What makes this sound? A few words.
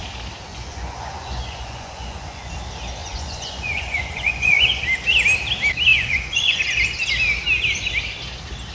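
bird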